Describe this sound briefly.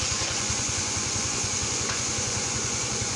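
Band sawmill running steadily, its blade cutting through albasia wood. A continuous high whine rides over the low, rapid drone of the saw's drive.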